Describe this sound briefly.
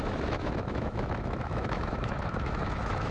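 Heavy wind buffeting the microphone on a bass boat running at speed, with the rush of the motor and hull on the water underneath.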